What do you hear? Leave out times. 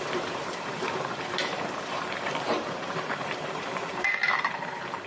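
Water boiling in a stainless steel pot of cabbage shoots, with a utensil stirring and clicking against the pot.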